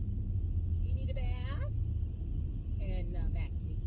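Steady low road and engine rumble inside a moving vehicle's cab.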